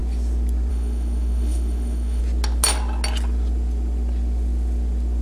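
Light clicks of a knife tip and hard plastic toy parts being pried apart, with a short cluster of sharper clicks about two and a half seconds in, over a steady low hum.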